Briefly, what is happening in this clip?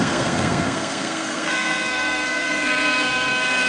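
Deutz tractor's diesel engine running hard under load while pulling the sled.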